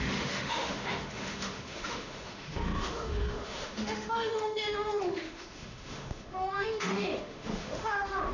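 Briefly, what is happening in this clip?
Sow and piglets in a farrowing crate grunting and squealing.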